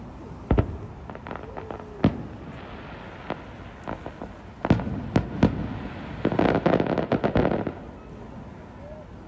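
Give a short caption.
Aerial fireworks going off: a string of sharp single booms from bursting shells, with several spells of dense crackling.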